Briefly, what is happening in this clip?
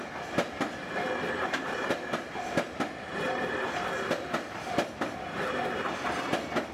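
Freight train of container wagons rolling across a steel truss railway bridge: a loud, continuous rumble with a rapid, regular clatter of wheels over the rail joints.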